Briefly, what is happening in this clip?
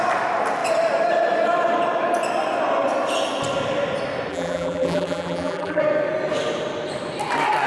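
Basketball game in an echoing sports hall: the ball bouncing on the court among players' and spectators' voices calling out.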